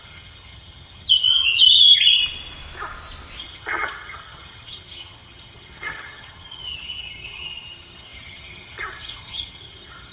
魚池鄉五城村三角崙, Taiwan - in the woods
birds sound, Ecological pool, frogs chirping, in the woods